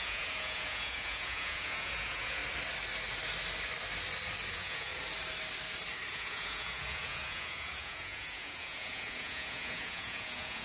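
Electric angle grinder grinding steel: a steady, harsh hiss of the disc on the metal.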